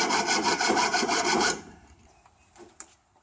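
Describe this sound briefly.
The rough-cut steel end of a sawn-off 12-gauge double-barrel shotgun's barrels being evened up by filing or grinding.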